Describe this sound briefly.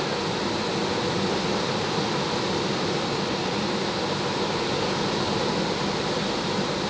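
Electric locomotive and its passenger coaches rolling slowly alongside the platform as the train arrives. The locomotive's cooling blowers make a steady, even rush over the rumble of the wheels on the rails.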